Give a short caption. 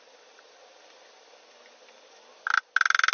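Irwin one-handed bar clamp being squeezed tight: three loud bursts of rapid ratcheting clicks.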